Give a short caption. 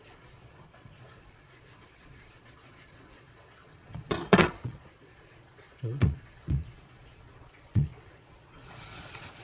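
Kitchen knife cutting through a slab of charque on a wooden chopping board, with scattered knocks of the blade and hands on the board.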